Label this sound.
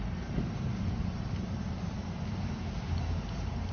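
diesel locomotive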